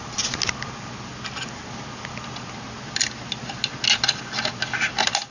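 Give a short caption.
Scattered small clicks, taps and light scrapes of springy wires and parts being worked into a plastic multimeter case by hand, irregular and brief. A faint steady low hum runs underneath.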